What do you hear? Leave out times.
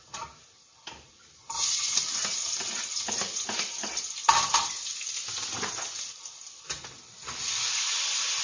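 Food frying in hot oil on a gas stove.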